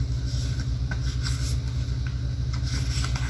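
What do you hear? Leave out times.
Small white paper cards being flipped through and sorted by hand: faint, scattered paper rustles and flicks over a steady low hum.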